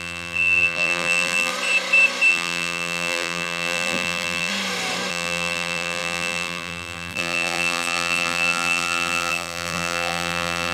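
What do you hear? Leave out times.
Komatsu WA350 wheel loader's diesel engine revving up and down as it works.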